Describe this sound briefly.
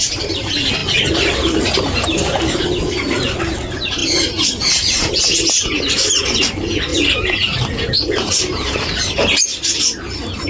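Caged lovebirds chirping and chattering continuously, a dense high twittering, with a lower repeated call running beneath.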